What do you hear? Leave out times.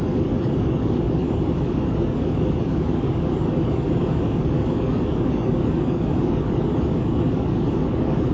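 Steady low roar inside the cabin of an Airbus A321neo in flight: the Pratt & Whitney PW1100G geared turbofan engines and the airflow over the fuselage, heard from a window seat by the wing.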